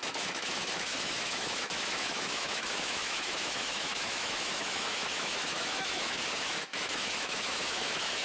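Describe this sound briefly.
A long string of Tết firecrackers going off in a dense, continuous rattle of rapid bangs, loud throughout, with two very brief lulls.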